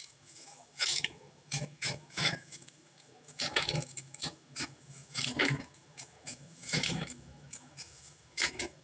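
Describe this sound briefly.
Vegetable peeler scraping the skin off a ripe mango in short, irregular strokes, each a brief faint rasp.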